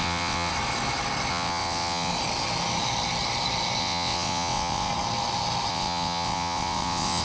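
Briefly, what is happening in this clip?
Old R22 air-conditioning condensing unit running with its side panel off: the Copeland compressor and condenser fan give a loud, steady drone with a held hum tone. The system is running under very high head pressure from a badly fouled condenser coil.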